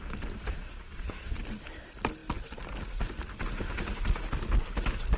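Specialized Enduro mountain bike descending a dirt forest trail: tyres rolling over dirt and roots while the bike rattles with many sharp knocks over the bumps. Heavy wind rumble on the bike-mounted camera's microphone.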